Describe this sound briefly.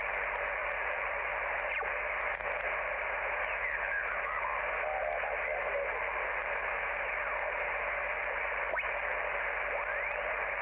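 ICOM IC-718 HF transceiver's loudspeaker giving a steady hiss of 40-metre band noise, a mush at about S8, with faint single-sideband voices sliding in pitch as the tuning dial is turned. The signals are very hard to read in the noise.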